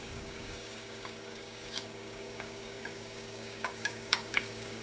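Pork pieces faintly sizzling as they fry in their own fat in a nonstick pan, with a few light clicks of a wooden spatula knocking against the pan, most of them bunched together near the end.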